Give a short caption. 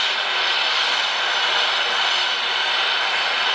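Oxy-fuel gas torch flame hissing steadily while brazing the break in a steel sword blade with a brass filler rod.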